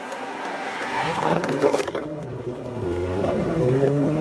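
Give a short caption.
Toyota Yaris 1.3 VVT-i four-cylinder engine with a sports exhaust, heard from inside the cabin.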